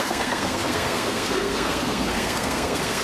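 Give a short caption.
Norfolk Southern diesel freight locomotive's air horn sounding for the grade crossing, its chord dropping in pitch as the locomotive passes.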